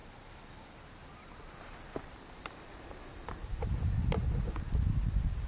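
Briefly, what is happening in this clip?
Insects, cricket-like, chirring as a steady high-pitched trill.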